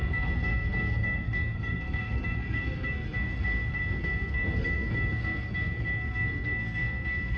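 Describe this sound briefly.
Diesel-hauled CN coal train passing close by.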